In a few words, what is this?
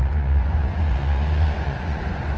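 vehicle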